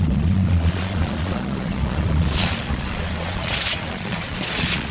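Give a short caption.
Wind buffeting the microphone over the rush of water along the hull of a Jeanneau Sun Odyssey 349 sailing under canvas.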